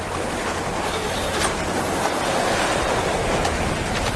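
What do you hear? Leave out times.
Rushing and splashing of choppy seawater along a moving sailboat's hull, with wind on the microphone. A low steady hum runs underneath.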